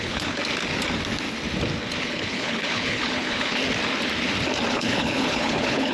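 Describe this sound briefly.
Riding noise from a mountain bike on a dirt trail: wind on the microphone mixed with tyres on the ground and the bike rattling.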